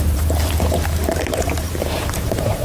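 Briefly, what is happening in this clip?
Large dog gnawing on a chunk of raw pork and bone, with irregular crunching, chewing and wet mouthing sounds.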